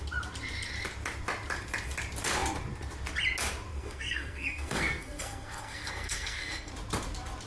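Box cutter cutting the plastic packing straps and cardboard of a dishwasher carton, with a few sharp snaps and scrapes, the loudest about four and a half seconds in.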